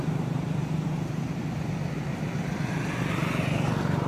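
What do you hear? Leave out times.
Motor vehicle traffic: a steady low engine hum.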